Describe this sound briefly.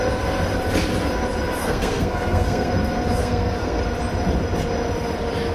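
ED4M suburban electric train running at speed, heard from inside the carriage: a steady rumble of wheels on rails with a thin, slightly wavering whine over it and a few sharp clicks over rail joints.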